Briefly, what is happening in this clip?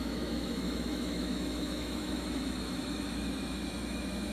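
Roborock Q Revo robot vacuum running on carpet: a steady machine hum from its suction fan and brushes.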